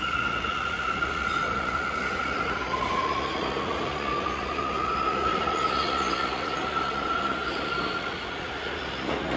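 New York City subway train running through the station: a steady rumble with a high steady tone that, about two and a half seconds in, gives way to a tone rising slowly in pitch, which fades out near the end.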